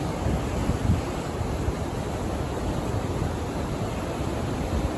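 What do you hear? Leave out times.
Whitewater rapids of a canoe slalom channel rushing in a steady, dense roar.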